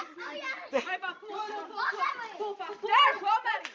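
Children's voices chattering and calling out over one another, with no clear words, and a sharp short knock about a second in.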